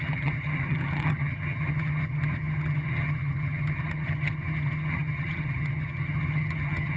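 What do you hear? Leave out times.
Steady road traffic noise with a continuous low engine hum, heard from a moving bicycle ride.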